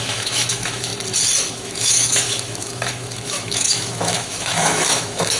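Wire whisk stirring thick semolina pudding in a saucepan: irregular scraping strokes and light clinks of the wires against the pot, over a low steady hum.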